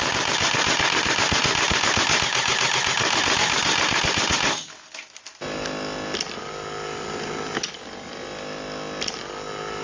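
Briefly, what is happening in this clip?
G36 airsoft electric gearbox firing BBs on full auto.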